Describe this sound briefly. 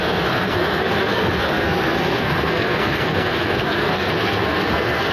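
Shallow glacier-runoff stream rushing steadily over a rocky cobble bed.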